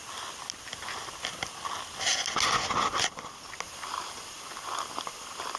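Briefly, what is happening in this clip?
Footsteps crunching and rustling through dry, tall grass stubble, a steady run of small crackles.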